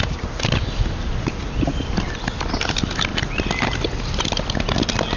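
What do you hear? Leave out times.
Metal pans and cookware clinking and knocking as they are packed into wooden cupboards: a steady run of small irregular clatters.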